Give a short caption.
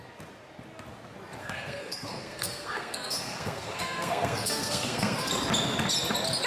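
Basketball game in a gym: a ball dribbling on the hardwood court under echoing chatter and calls from players and spectators.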